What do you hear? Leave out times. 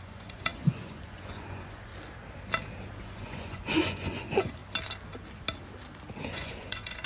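Scuffling and rustling with scattered sharp clicks and knocks as a cat paws at a plate of fries on a bed and a hand pushes it away.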